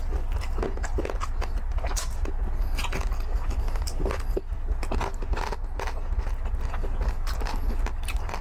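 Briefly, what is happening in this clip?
Close-miked crunching and chewing of crispy pata, deep-fried pork knuckle, with many short crackles of the fried skin being bitten. A steady low hum runs underneath.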